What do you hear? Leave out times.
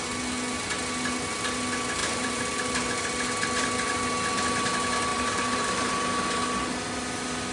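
Horizontal hydraulic baler running: a steady machine hum with a whine over it, and a few short knocks.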